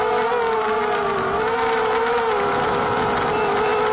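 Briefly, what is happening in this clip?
Electric motors of a small FPV quadcopter (DYS BE1806 brushless motors on 5045 propellers), picked up by its onboard camera.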